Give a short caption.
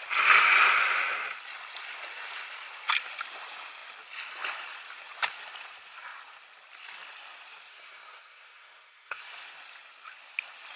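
Water sounds around a sea kayak in the shallows.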